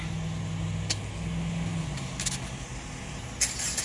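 Car engine idling steadily, heard from inside the cabin as a low, even hum, with a few faint clicks.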